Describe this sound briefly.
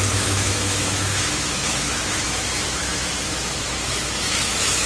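Sabudana (tapioca sago) batter sizzling on a hot tawa.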